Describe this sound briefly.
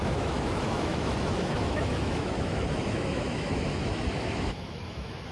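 Sea surf breaking on a sandy beach, a steady rush of waves.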